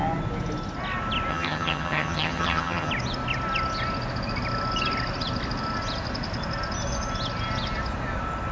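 Birds calling outdoors: a run of short chirps in the first half, then a high thin trill that stops near the end, over a faint steady tone and low wind-like rumble.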